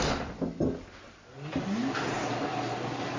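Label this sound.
door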